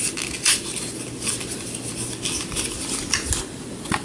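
Small perfume box being opened by hand, very faint: one sharp click about two-thirds of a second in, then a few softer clicks and rustles near the end.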